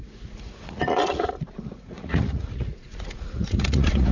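Hard knocks and clinks: a short clattering rattle about a second in, a single sharp knock, then a quick run of knocks near the end, over a low rumble of wind on the microphone.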